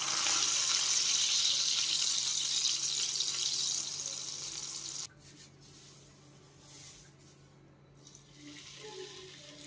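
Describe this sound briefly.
Water running from a tap into a sink as a steady hiss.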